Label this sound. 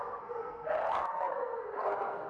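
dog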